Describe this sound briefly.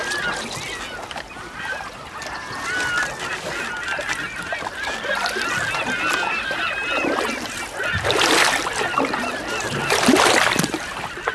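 Birds calling over and over with a honking sound, over water lapping.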